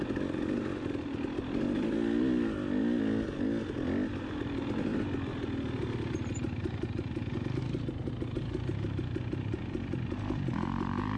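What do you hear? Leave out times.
Two-stroke enduro dirt bike engine being ridden hard, its revs climbing and dropping again and again as the throttle is worked and gears change.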